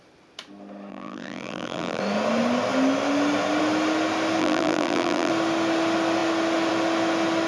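Proxxon CW-matic workshop vacuum switched on with a click, its motor spinning up in a rising whine over about two seconds and then running steadily and loud. This loudness is normal for it, not a sign of a clog or a bad connection.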